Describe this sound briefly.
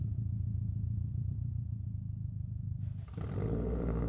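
2015 Subaru WRX STi's turbocharged flat-four boxer engine running through an Invidia N1 3-inch single-exit stainless catback exhaust. It idles steadily.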